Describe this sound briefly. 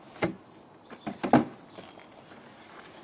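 Cardboard packaging and a hard carrying case being handled and pulled apart, giving a few sharp knocks and scrapes.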